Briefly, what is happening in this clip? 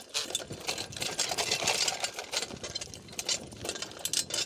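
Bicycle clattering and rattling continuously as it rolls fast over a rough dirt trail, with tyre noise on the loose, stony soil.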